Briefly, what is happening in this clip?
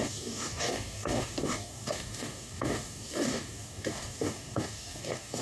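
A spoon stirring and scraping food in a pot over a wood fire.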